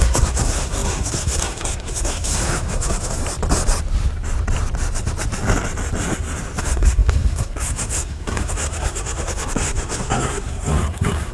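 Bristle brush scrubbing oil paint onto a stretched canvas: a steady run of short, irregular, scratchy rubbing strokes.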